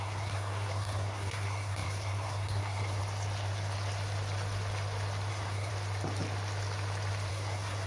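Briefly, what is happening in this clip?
Lamb liver, onions and garlic sizzling in oil in a frying pan: a steady fine crackle with a few sharp pops.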